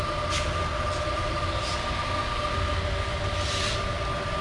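Steady low machine rumble with a constant high hum, and a few faint brushing sounds.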